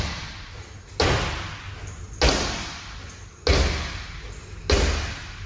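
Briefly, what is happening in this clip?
Feet in trainers landing on a wooden studio floor during power jumping jacks.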